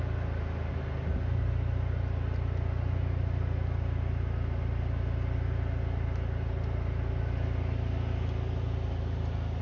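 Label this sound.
car engine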